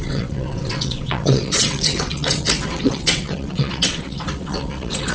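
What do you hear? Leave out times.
Slurping and chewing of pho noodles and broth.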